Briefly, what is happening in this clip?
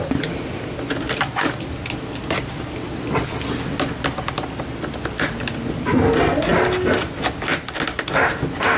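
Scattered light clicks and taps of a small screwdriver on the two battery screws in the plastic underside of a Lenovo ThinkPad T440p.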